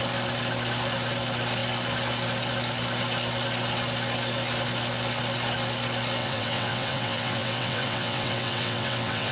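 Metal lathe running steadily, an even motor hum, while the cutting tool turns a heel on a .32 caliber bullet held in a collet.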